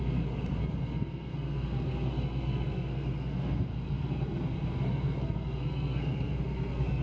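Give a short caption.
Cabin noise of a McDonnell Douglas MD-88 taxiing, its rear-mounted Pratt & Whitney JT8D turbofans running with a steady low rumble and whine.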